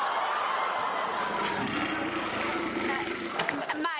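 Live studio audience reacting loudly in disgust and laughter to a gross-out gag, with a low rumble underneath from about a second in until near the end.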